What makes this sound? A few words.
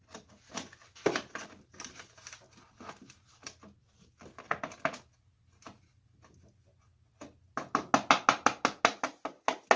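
hammer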